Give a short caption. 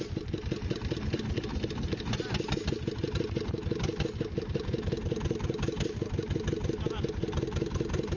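Small boat engine running steadily at cruising speed, a fast, even putter that does not change.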